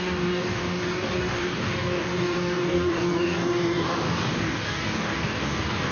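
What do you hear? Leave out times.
Steady traffic noise from a busy highway: cars and trucks going past.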